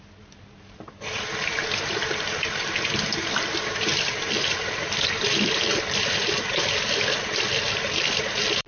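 Bathroom sink tap running, with water splashing as foam face cleanser is rinsed off by hand. It starts suddenly about a second in and cuts off abruptly near the end.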